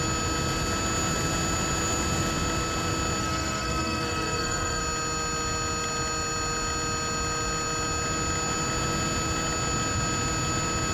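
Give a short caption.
Small electric motor spinning an APC 6x4E propeller on an RC FPV wing, a steady whine at an unchanging pitch, heard from the onboard camera with wind rushing over it.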